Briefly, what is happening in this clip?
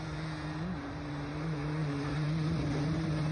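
Two-stroke motocross bikes riding a dirt track, the engines revving up and down with the pitch rising and falling. It comes as a string of short clips that cut off abruptly, with brief dips between them.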